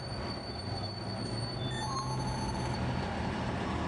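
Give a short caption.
Busy street traffic: diesel engines of double-decker buses and taxis running and passing, with a few short high-pitched squeals over the steady engine noise.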